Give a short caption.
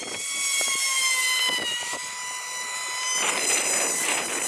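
High-pitched whine of a small brushed motor and propeller on a 1S foam FPV flying wing in flight, its pitch drifting up and down as it flies.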